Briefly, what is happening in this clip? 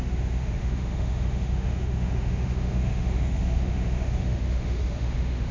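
Car driving along a winding mountain road, heard from inside the car: a steady engine and tyre rumble.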